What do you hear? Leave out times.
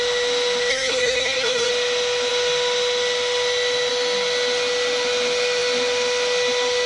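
LCHI 6090 CNC router's spindle running at a steady high whine while its bit mills a 3 mm acrylic sheet, with a hiss from the cut.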